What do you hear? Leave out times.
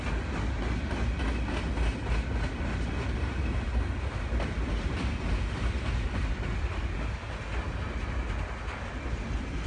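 Covered hopper cars of a long freight train rolling past: a steady low rumble of steel wheels on rail with dense, rapid clicking and clatter.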